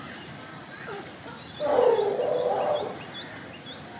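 Outdoor ambience with a small bird calling in a run of short, quick, rising chirps. About two seconds in, a louder, rougher sound lasting about a second sits under the chirps.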